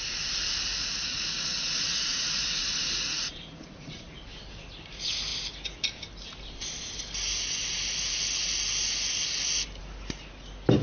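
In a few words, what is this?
spray can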